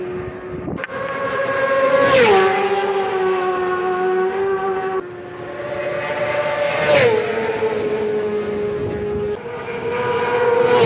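Superbike racing motorcycles passing flat out one after another, three passes, each engine note dropping sharply in pitch with a brief loud peak as the bike goes by. Between passes the sound breaks off abruptly.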